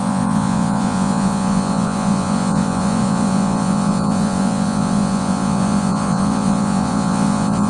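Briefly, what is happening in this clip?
Diesel-fired combustor of a small mono-tube steam boiler running steadily, a low rumble with a few steady tones over it.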